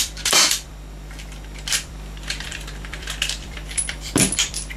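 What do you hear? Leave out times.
Sharp mechanical clicks from a Marushin Mateba airsoft revolver replica being worked by hand.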